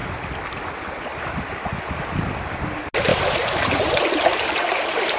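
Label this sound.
river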